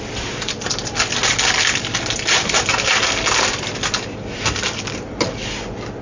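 Foil trading-card pack wrapper being torn open and crinkled by hand, densest about one to three seconds in, followed by a few soft clicks.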